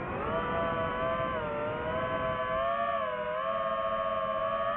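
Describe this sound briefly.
DJI FPV drone's motors and propellers whining, the pitch rising and falling as the throttle changes.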